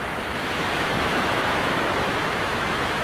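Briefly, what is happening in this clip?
Small sea waves breaking gently along a distant waterline across flat sand at very low tide.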